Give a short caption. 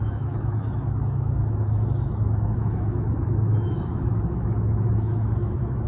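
Outdoor ambience: a steady low rumble.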